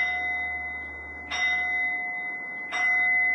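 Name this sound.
singing bowl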